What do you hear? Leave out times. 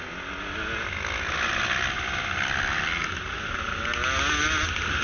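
Dirt bike engine heard from on board while riding.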